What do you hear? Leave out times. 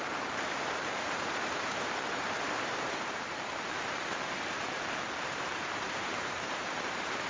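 Heavy rain pouring steadily onto tent fabric, a dense, even sound with no letting up.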